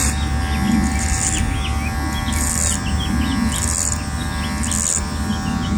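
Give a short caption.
Nova electric hair clipper with a number 2 guard running steadily through the haircut.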